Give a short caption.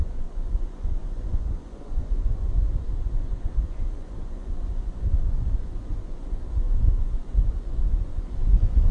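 Low, steady rumble of a Falcon 9 first stage's three Merlin 1D engines firing the re-entry burn, picked up by the rocket's onboard camera.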